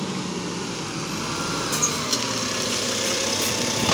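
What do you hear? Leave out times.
Side-loader garbage truck's diesel engine approaching.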